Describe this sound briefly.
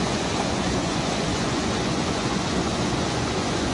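Rain-swollen waterfall: muddy floodwater rushing over rock ledges and churning into white water, a loud, steady rush of water. Its tone shifts abruptly several times.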